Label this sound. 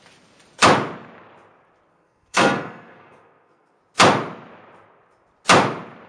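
rifle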